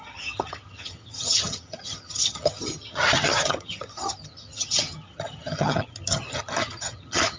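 Hands rubbing and squishing chopped chili-garlic paste into a whole raw fish in a plastic basin: irregular wet rubbing and squelching, with light knocks as the fish is turned against the basin.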